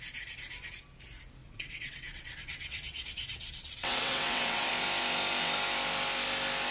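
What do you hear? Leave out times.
Sandpaper rubbed over a knife blade in quick back-and-forth strokes, wet-sanding the blade.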